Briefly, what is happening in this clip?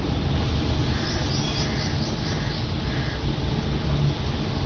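Birds calling.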